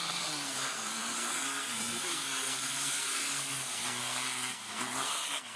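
Race car's engine revving hard as the car accelerates through and out of a corner, its pitch climbing and dropping back several times with throttle and gear changes. Under it runs a steady hiss of tyre spray and rain on a wet road.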